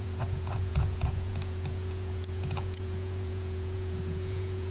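A scattered run of light clicks from working a computer, several within the first three seconds, over a steady low electrical hum.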